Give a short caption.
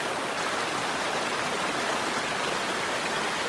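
Mountain creek rushing steadily, a loud, even sound of running water with no breaks.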